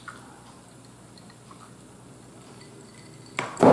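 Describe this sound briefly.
A few quiet sips from a glass.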